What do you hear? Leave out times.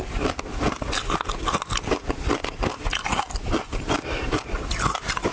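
Ice frozen with basil seeds being bitten and crunched, a dense unbroken run of sharp cracks and crackles as the pieces break and are chewed.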